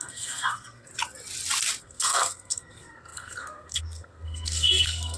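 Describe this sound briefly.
Close-up eating of Maggi instant noodles: noodles slurped off a fork, wet chewing and mouth clicks, in irregular bursts.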